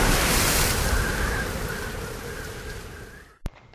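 Rushing wash of ocean surf that fades away over about three seconds, then cuts off suddenly with a click near the end.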